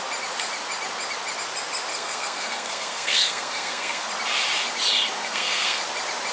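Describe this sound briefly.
Woodland ambience: small birds chirping in short, irregular calls over a faint steady insect trill.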